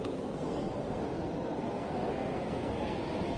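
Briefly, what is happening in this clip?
Surf washing onto a sandy beach, a steady rushing noise, with wind buffeting the microphone.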